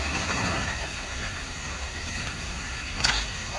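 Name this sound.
vehicle engine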